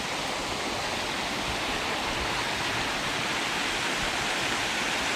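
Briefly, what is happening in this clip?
Small hillside waterfall cascading over rock ledges.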